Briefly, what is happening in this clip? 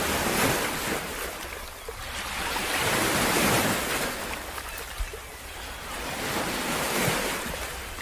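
Ocean surf.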